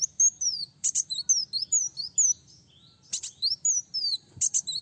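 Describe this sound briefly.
Ruby-cheeked sunbird (kolibri daun) singing: rapid bursts of high, thin chirps, each note sliding down in pitch.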